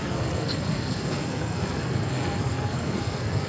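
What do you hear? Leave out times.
Insects trilling in a steady, high-pitched continuous drone over a low outdoor background hiss.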